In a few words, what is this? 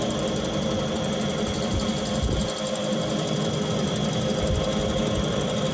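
wood lathe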